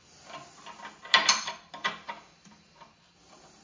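Wrench turning the forcing screw of a bearing puller that is drawing the top bearing off a drill press spindle: a few irregular metal clicks and clanks, the loudest about one and a half seconds in.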